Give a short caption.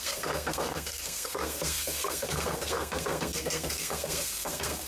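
Metal spatula scraping and clattering against an iron kadai as chopped onions and tomatoes are stirred and fried in hot oil, sizzling.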